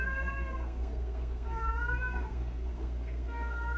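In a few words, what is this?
cat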